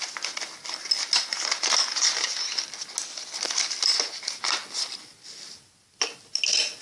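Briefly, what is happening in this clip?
Clear plastic pencil pouch crinkling and rustling in irregular bursts as it is handled and opened at its zip.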